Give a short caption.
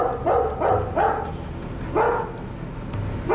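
A dog barking over and over.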